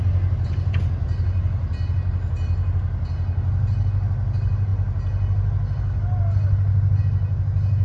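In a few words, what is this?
train engine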